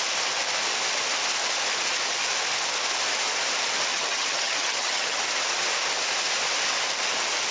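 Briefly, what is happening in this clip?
A man-made waterfall's single column of water falling into a shallow pool: a steady splashing hiss that holds even throughout.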